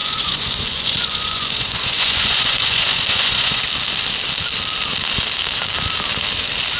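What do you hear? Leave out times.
Forest ambience.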